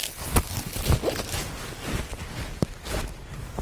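Nylon strap of a Combat Application Tourniquet being pulled and fed through its securing clips on the upper arm: irregular rustling and scraping of webbing with a few sharp clicks.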